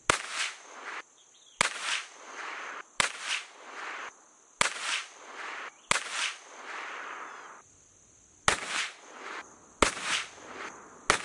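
Glock 45 9mm pistol firing single shots at a slow, deliberate pace, eight in all, each crack trailing off in a long echo. These are bench-rest shots for a 25-yard accuracy group.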